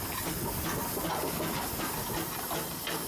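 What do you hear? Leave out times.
1886 Scheidler steam traction engine running under way, hissing steam with a quick, even beat of exhaust chuffs.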